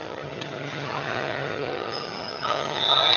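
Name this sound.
basketball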